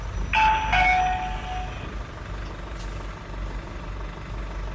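A truck's engine running low and steady, heard from inside the cab. About half a second in, a loud, brief sound with two falling tones rings out and fades over about a second and a half.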